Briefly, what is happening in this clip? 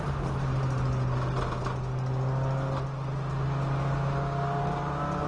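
VW Golf race car's engine heard from inside the stripped cabin, running hard around the track, its pitch climbing and dropping several times as the car accelerates, shifts and slows for corners.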